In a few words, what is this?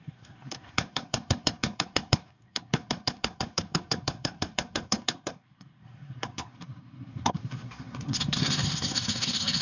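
hammer and anvil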